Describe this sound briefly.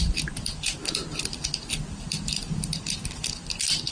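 Small metal tools clicking and scraping against a Ruko rim cylinder lock as it is gutted.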